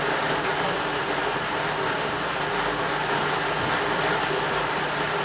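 Steady background hum and hiss with no distinct knocks or clicks.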